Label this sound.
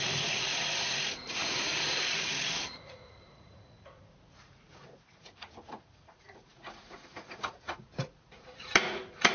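lathe chuck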